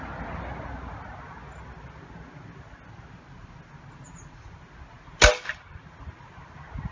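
A single sharp crack about five seconds in: one shot from a Steyr Challenge E match air rifle, the pellet punching through the paper target into its pellet trap, with a brief ring after it. A few faint knocks follow near the end.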